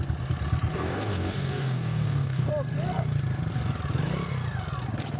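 Small pit-bike motorcycle engine running steadily, with faint voices under it.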